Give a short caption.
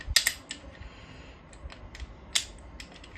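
Handling noises from unpacking a steel monitor stand.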